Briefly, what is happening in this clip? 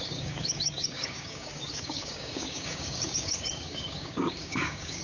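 A large crowd of caged finches, among them Gouldian finches, chirping all together: a dense, continuous chatter of short high calls repeated in quick series.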